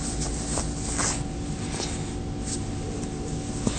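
Soft rustling of a stretchy fabric head wrap being pulled up and adjusted over the face, a few short brushes of cloth over a faint steady hum.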